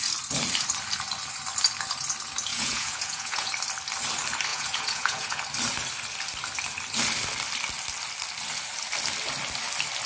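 Paneer cubes sizzling and crackling in hot vegetable oil as they are dropped into the pan by hand. The sizzle starts suddenly as the first pieces hit the oil and flares up a few times as more pieces go in.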